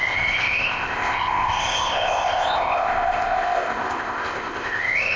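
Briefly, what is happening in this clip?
Concert-hall audience applauding steadily, with scattered voices calling out over the clapping.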